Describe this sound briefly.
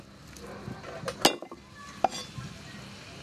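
Heavy cleaver chopping on a thick round wooden chopping block: a few separate knocks as garlic cloves are cut.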